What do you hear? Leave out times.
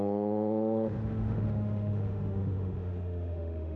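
Triumph Street Triple RS 765's three-cylinder engine through an SC Project S1 exhaust while riding. It pulls steadily, eases off.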